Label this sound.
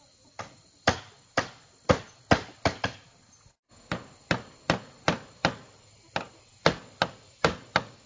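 hammering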